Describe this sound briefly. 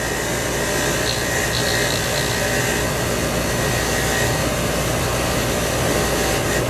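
Bench grinder running steadily.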